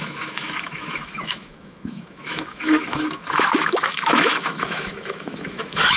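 Shallow water trickling and splashing with an irregular crackle, louder again near the end, and one sharp click about a second in.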